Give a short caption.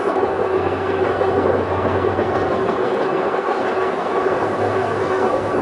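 Freight train container cars rolling past.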